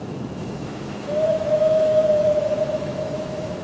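One long faint howl of a dog or wolf, a single held note that sounds for about two seconds and fades away.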